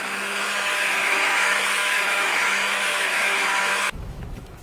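Electric immersion blender running in a steel pot of tomato sauce, a steady whirring whine. It stops abruptly about four seconds in, leaving a quieter low rumble.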